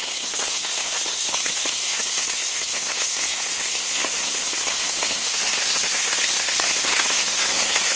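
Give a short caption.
Cut-up aluminum hard-drive platters fizzing vigorously in acid in a glass bowl: a steady crackling hiss of bubbles as the aluminum dissolves.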